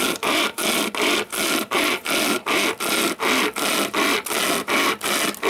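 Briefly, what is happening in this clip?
Homemade pocket chainsaw, a bare saw chain pulled back and forth by cord handles, rasping through a log of firewood in quick, steady strokes.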